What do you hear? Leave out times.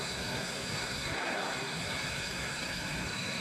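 Steam hissing loudly and steadily from the front of 1909 steam locomotive A428.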